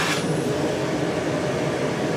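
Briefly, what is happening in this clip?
Steady roar of gas burners and blower from borosilicate glassworking equipment, with a faint steady hum.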